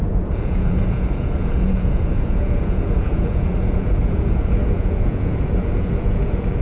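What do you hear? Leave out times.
Sound-designed sci-fi ambience of a Venator-class star destroyer's bridge travelling through hyperspace: a steady, deep rumble of the ship.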